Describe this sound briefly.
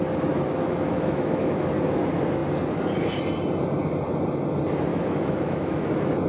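Passenger ferry's engine drone and rumble heard on the open passenger deck, a steady low hum.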